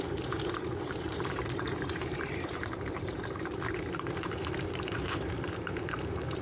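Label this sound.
quenching blade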